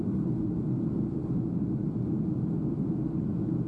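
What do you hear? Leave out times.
Steady in-flight cabin noise of a Boeing 737-800: its CFM56-7B jet engines and the airflow past the fuselage make a loud, even rumble heard from a window seat over the wing.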